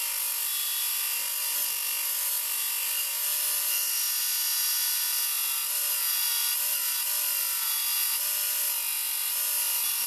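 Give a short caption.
Belt grinder running steadily while a stabilized wood handle block is ground against the belt to its marked outline.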